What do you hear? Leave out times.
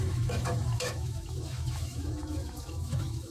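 A metal ladle stirring a simmering stew of beef skin in coconut-milk adobo sauce in a metal cooking pot.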